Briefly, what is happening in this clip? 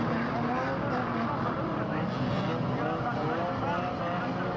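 A pack of banger racing cars running together on the track, many engines overlapping and rising and falling in pitch as they rev.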